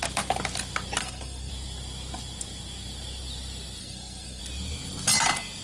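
Kitchen utensils clinking and knocking against dishes: a few light clicks at first, then a sharper cluster of clinks about five seconds in, over a low steady hum.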